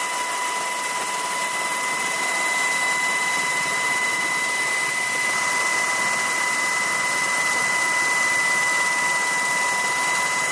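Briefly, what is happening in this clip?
Helicopter turbine and gearbox noise heard on board in flight: a steady rush with a high, even whine that does not change.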